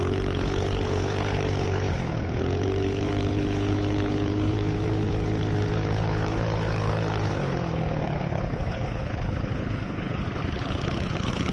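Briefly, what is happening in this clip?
Mini bike's small engine running hard under throttle. Its note drops away and picks back up several times as the throttle is eased off and opened again.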